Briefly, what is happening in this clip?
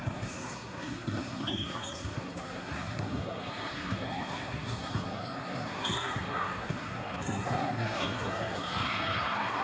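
A basketball game in a large, echoing gym: a basketball bouncing on the court floor as it is dribbled, among the voices of players and people on the sidelines calling out.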